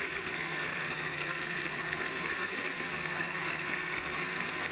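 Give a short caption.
Quadcopter's electric motors and propellers starting up and running, heard from a GoPro mounted on the drone itself. The sound cuts in suddenly.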